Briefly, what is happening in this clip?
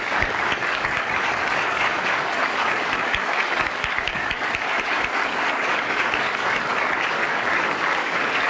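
A large audience applauding steadily in a standing ovation: many hands clapping densely together at an even level.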